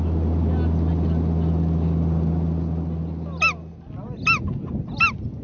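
A steady low motor hum that turns into a rougher rumble about three and a half seconds in, with three loud bird calls near the end, each a short cry that rises and falls in pitch, less than a second apart.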